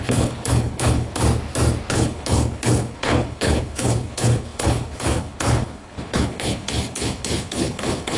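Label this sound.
hammer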